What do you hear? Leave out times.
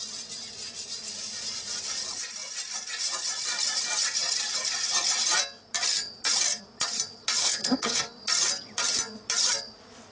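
A scythe being whetted.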